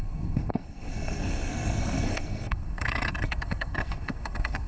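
Suzuki Jimny engine running faintly at a distance under a low wind rumble, with a few sharp clicks early on and a quick run of clicks in the second half.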